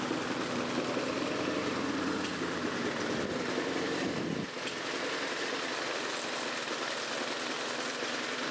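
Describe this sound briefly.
Self-propelled lawn mower's single-cylinder Briggs & Stratton petrol engine running steadily. It runs a little rough, a sign that it needs a service.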